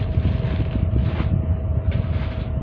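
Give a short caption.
Crinkling and rustling of plastic packaging bags as clothing is handled.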